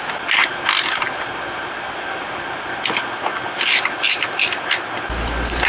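Socket ratchet clicking as an 8mm bolt holding the fuel tank to the frame is undone: a couple of separate clicks about half a second in, then a run of quick, uneven clicks in the second half.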